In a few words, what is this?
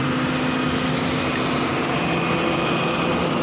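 excavator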